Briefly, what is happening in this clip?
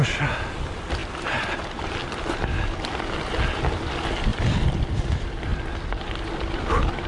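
Gravel bike tyres rolling and crunching over a gravel track, with wind buffeting the handlebar-mounted microphone.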